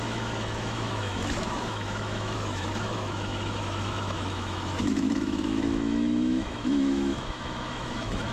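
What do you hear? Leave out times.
Husqvarna TE250i two-stroke single-cylinder dirt bike engine running under load.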